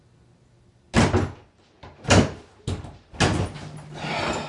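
A door being opened: four short knocks and thuds, the first about a second in, then a brief rush of air near the end.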